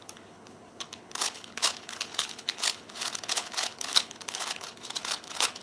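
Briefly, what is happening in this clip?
A 5x5x5 V-Cube puzzle cube's plastic layers clicking and clacking as they are turned in quick runs of moves, with a few short pauses between runs.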